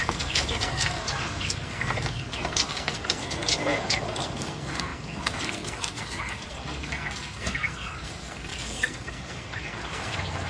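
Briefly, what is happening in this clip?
A cage of young chickens and quails calling: many short cheeps and clucks scattered throughout.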